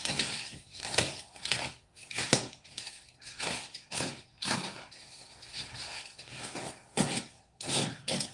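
Packing tape being ripped off a cardboard shipping box and the cardboard flaps scraped and torn open: a run of short, irregular rips and scrapes with brief pauses between.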